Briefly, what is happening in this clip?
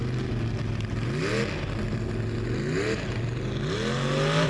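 Off-road vehicle engines revving again and again in rising bursts over a steady low engine drone, with a few louder rushes as the revs peak.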